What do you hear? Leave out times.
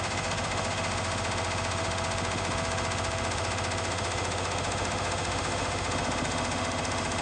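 Brother multi-needle embroidery machine stitching at speed: a rapid, steady mechanical rattle of the needle bar punching through the fabric, over a steady motor hum.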